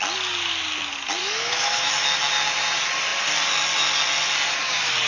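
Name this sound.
power tool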